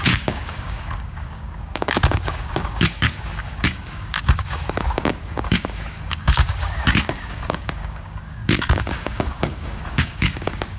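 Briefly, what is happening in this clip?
Aerial fireworks display.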